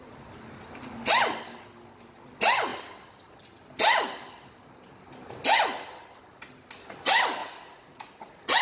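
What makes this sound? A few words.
air ratchet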